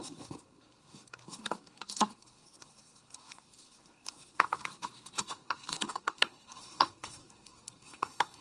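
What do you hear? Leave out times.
Opinel folding knife shaving a wooden spoon blank by hand: irregular cutting strokes that scrape through the wood, with sharp little clicks as shavings come away.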